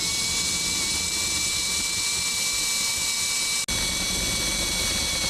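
Power drill running at a steady high whine as a twist bit cuts through the van's sheet-metal roof. The whine drops out for an instant just before the middle, a low rumble comes in near the end, and the drill stops abruptly.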